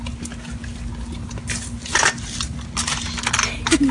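Irregular scuffs and clicks of footsteps on a concrete sidewalk, with the loudest scuff about two seconds in and a quick run of them a second later.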